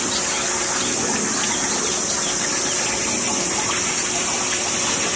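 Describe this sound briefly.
Steady outdoor ambience: a constant high hiss over a faint low hum.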